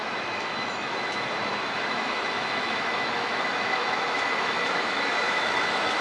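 E2 series Shinkansen train with IGBT-VVVF traction running, a steady rumble and rush with a thin high whine, growing slowly louder.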